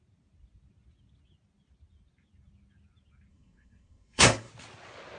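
A single shot from a Mauser Kar98k bolt-action rifle (7.92×57mm) about four seconds in, loud and sharp, with a long ringing tail. A second, shorter crack follows about a second later near the end.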